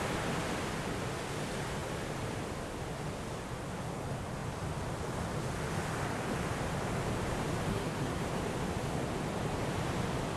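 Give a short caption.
Loud, steady rushing noise with no distinct events, swelling and easing slowly.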